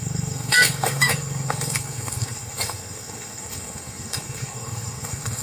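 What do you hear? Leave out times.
Scattered sharp knocks and clacks as oil palm fruit bunches are loaded into a net hanging from a steelyard weighing scale.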